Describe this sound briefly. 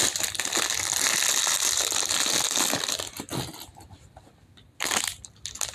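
Clear plastic wrapping crinkling as hands crumple and peel it off a small squishy fidget toy, in long stretches broken by two brief pauses.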